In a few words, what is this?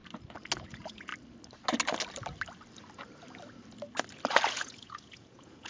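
fish splashing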